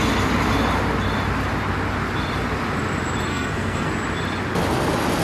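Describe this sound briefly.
Steady city road traffic: a continuous wash of passing cars on a busy multi-lane road.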